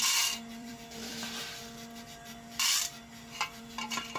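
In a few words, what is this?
coffee beans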